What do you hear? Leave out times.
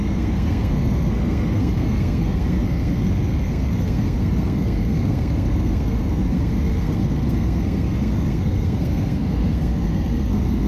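Jet airliner cabin noise on approach: the steady rush of the engines and airflow heard from inside the passenger cabin, heaviest in the low end, with a few faint steady tones above it.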